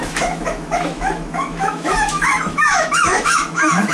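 Three-and-a-half-week-old boxer puppies whimpering and yipping: a string of short, whiny squeals that rise and fall, thickest about three seconds in.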